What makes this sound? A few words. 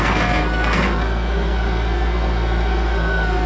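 excavator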